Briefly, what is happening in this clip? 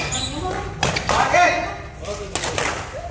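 Badminton rally in a large indoor hall: sharp racket hits on the shuttlecock and players' footsteps on the court floor, repeated at irregular intervals and echoing in the hall, over background voices.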